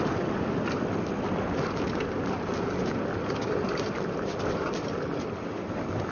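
Bike-share city bicycle rolling along an asphalt street: a steady hiss of tyres and moving air with scattered light clicks and rattles from the bike.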